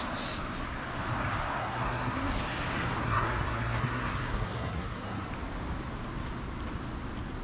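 Typhoon wind and rain: a steady rushing noise that swells for the first few seconds, peaks about halfway, then eases, over a low rumble.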